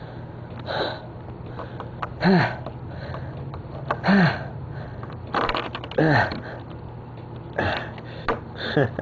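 A person's voice making three short vocal sounds about two seconds apart, each falling in pitch, followed by a quick run of short sounds near the end.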